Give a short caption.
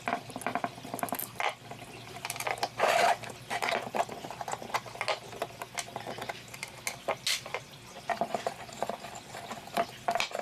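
A power tool working on metal in repeated short bursts of scraping, part of restoring an old amplifier.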